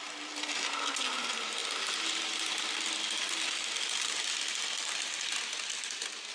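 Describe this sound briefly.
N-scale model locomotives running on the layout: a steady whir of small electric motors over a hiss of wheels on track that swells and fades as trains pass.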